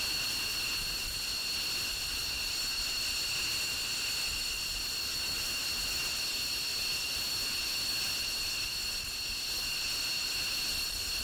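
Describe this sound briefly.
F-15 fighter's twin F100 turbofan engines running on the ground at a steady setting, with a steady high whine over the jet noise.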